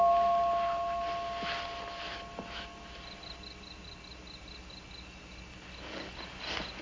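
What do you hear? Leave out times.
Crickets chirping steadily as a night background, with scattered soft rustles and knocks as clothes are stuffed into a cloth carpet bag.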